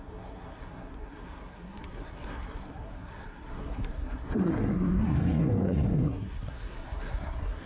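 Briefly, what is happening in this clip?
Wind buffeting the microphone of a camera on a moving bicycle: low rumbling gusts that rise and fall.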